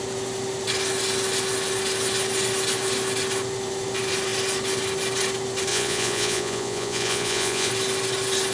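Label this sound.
drum sander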